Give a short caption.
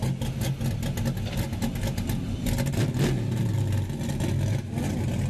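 Drag-race car engines from the open six- and eight-cylinder Chevrolet class running loudly and revving up and down.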